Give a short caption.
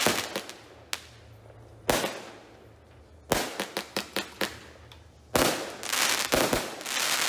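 F2 consumer-category aerial fireworks bursting overhead: a long, irregular run of sharp bangs, some in quick clusters, each fading away after it.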